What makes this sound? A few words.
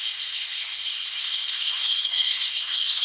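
insects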